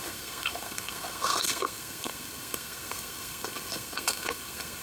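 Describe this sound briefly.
Unboxing handling noise: scattered taps and crackles of a small cardboard box and a thin clear plastic bag.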